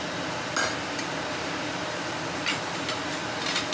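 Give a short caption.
Metal tongs and a stainless-steel pan clanking as steak is handled in the pan.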